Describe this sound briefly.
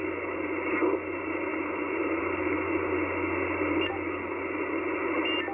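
Ham radio receiver hiss: steady band noise from the transceiver's speaker, squeezed into a narrow voice band, with only faint traces of a weak voice under it.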